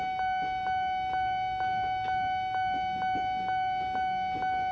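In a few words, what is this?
crossing bell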